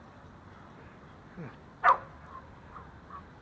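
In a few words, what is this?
dog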